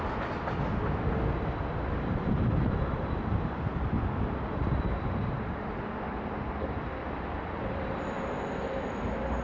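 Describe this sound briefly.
Outdoor street ambience.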